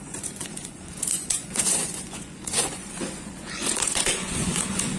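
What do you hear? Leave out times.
Scissors snipping and crinkly plastic parcel wrapping and tape being cut, torn and pulled off a cardboard box, in sharp clicks and crackles.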